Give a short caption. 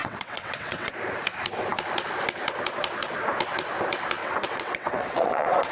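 Claw hammer tapping on wood, driving a round wooden plug into a hole.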